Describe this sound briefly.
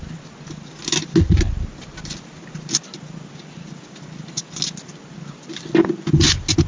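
Ryobi cordless driver running in many short trigger bursts, undoing the bolts on an aluminium manual gearbox case so it can be split.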